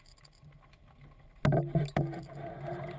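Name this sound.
water splashing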